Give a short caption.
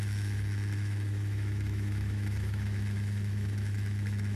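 Cabin sound of a De Havilland Canada Dash 8-400's Pratt & Whitney PW150A turboprops and six-bladed propellers.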